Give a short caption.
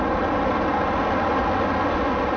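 Honda NC750X's parallel-twin engine droning steadily at an even cruising speed, with a low rumble beneath it.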